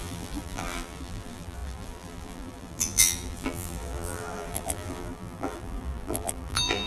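Metal spoon scraping and clinking on a glass bowl, then a spatula scraping and knocking in a nonstick pan as a thick paste is stirred in. Scattered sharp clicks and knocks over a low steady hum, with a short ringing tone near the end.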